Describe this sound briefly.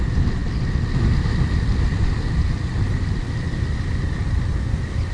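Bajaj Rouser 180 motorcycle on the move: a steady rumble of engine and road noise, with wind buffeting the rider's microphone.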